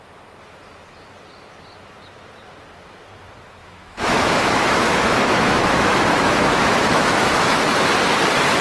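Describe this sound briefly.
Small river rapids.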